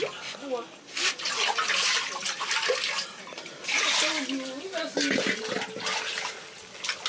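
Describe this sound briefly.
Water splashing and sloshing in a metal cooking pot as raw chicken pieces are washed in it by hand.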